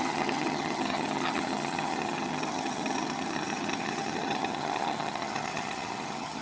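Small engine of a child's quad bike running steadily as it rides, fading gradually as the quad moves farther off.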